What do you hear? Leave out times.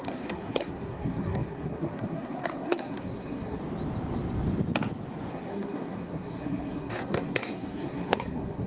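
Sharp pops at irregular intervals, a few in quick clusters, of baseballs smacking into leather gloves as players throw, over steady background noise.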